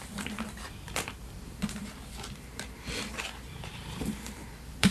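Tarot and oracle cards being picked up off a cloth-covered table and stacked into a deck: soft irregular taps, slides and card-on-card clicks, with a sharper tap near the end.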